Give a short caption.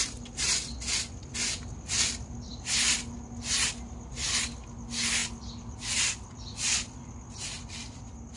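Insects chirping.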